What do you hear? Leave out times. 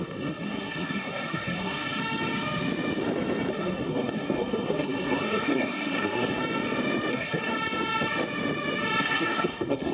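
Fire engine's two-tone siren sounding.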